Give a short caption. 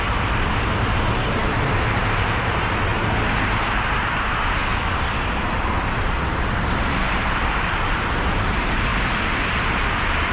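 A car driving through city traffic on wet roads: a steady hiss of tyres and rain spray over a low engine rumble.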